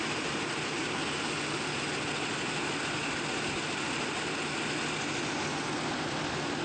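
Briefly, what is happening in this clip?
A motor vehicle's engine running steadily, a constant low hum under an even rushing noise.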